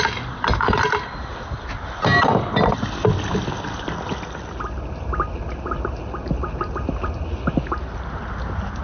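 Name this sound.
pressure cooker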